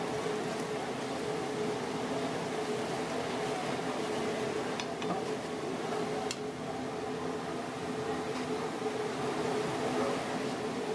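Grouper pieces simmering in broth in a metal bowl on a gas burner: a steady bubbling hiss over a constant kitchen hum, with a few sharp clicks about five and six and a half seconds in.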